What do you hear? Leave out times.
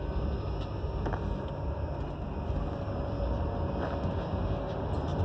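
Steady low rumble inside an Indian Railways first AC coach, with a couple of faint clicks.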